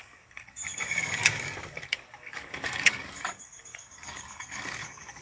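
Toy remote-control car driving across wooden deck boards: the small electric motor whines as it runs in spurts, with the wheels rumbling over the boards and a few sharp clicks.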